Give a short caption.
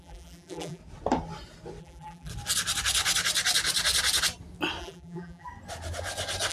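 Stiff-bristled scrub brush scrubbing a soapy sneaker in three bouts of quick back-and-forth strokes.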